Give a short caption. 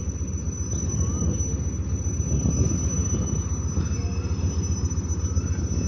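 ZCU-30 diesel-electric locomotive's engine running with a steady low throb as it hauls a loaded coal freight train slowly into the station.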